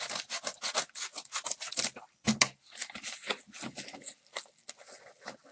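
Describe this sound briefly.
A mail package being torn open by hand: continuous crinkling, tearing and scraping of packaging.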